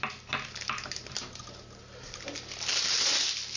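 A few sharp clicks and taps of hard statue parts being handled and fitted, then from about two and a half seconds in, two loud bursts of plastic packaging crinkling.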